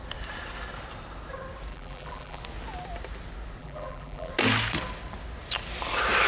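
A Black Hunter 40-pound longbow is shot: a sharp, loud thwack of the string about two-thirds of the way in as the arrow is loosed, with the string slapping the archer's sleeve, then a second sharp knock a moment later.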